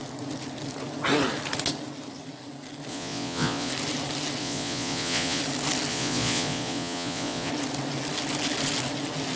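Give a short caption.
Disturbed wild honeybees buzzing steadily around their opened nest, with plastic bag crinkling during the first part and a few sharp clicks.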